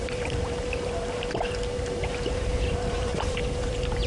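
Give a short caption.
Outdoor waterhole ambience: a steady low hum and a low wind rumble.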